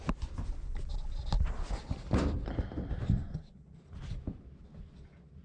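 Camera being handled and repositioned: a run of clicks, knocks and rustling, with one sharp knock a little past two seconds in, then only faint rustling from about three and a half seconds on.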